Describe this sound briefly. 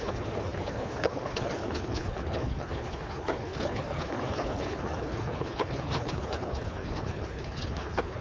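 A 12¼-inch gauge miniature steam train running along, heard from on board: a steady rumble of wheels on track, with frequent sharp clicks over the rail joints.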